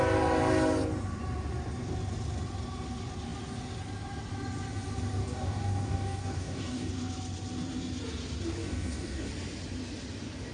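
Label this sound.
freight train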